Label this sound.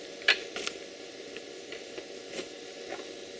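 gate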